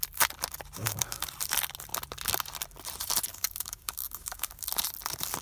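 Foil booster-pack wrapper crinkling and tearing as it is pulled open by hand, a dense run of quick crackles.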